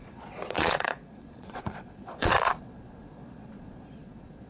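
Two short, loud knocks with a brief clatter, about a second and a half apart: a cardboard Pokémon card box being handled and set down on a glass desktop. A faint steady high whine runs underneath.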